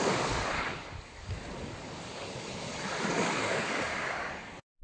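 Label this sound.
sea waves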